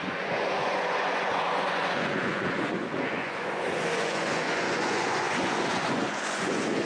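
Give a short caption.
Freight train running along the track: a steady wash of wheel and rail noise with faint held tones, mixed with wind on the microphone.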